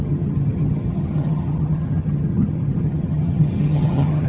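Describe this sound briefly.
Steady engine and road noise heard from inside a small petrol car driving in city traffic.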